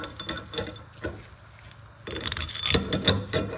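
Steel bolts and plates of a ball joint removal tool clinking and rattling against each other as they are fitted together by hand. A run of rapid metallic clicks and ringing chinks starts about halfway through.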